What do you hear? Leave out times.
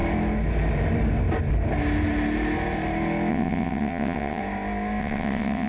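Mazda hillclimb race car's engine heard onboard, pulling hard up the course. Its note rises and falls through the corners, broken by several quick gear changes, over steady road and wind noise.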